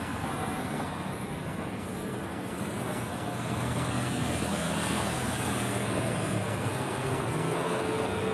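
City road traffic: a car drives past close by, over a steady rush of traffic noise.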